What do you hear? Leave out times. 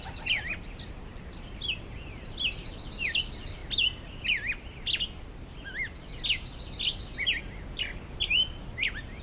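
Songbirds singing steadily: quick high chirps and sweeps.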